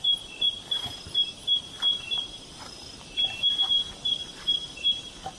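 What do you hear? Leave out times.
Night insects, crickets or katydids, chirping: a steady high trill with trains of short, rapid chirps repeating over and over.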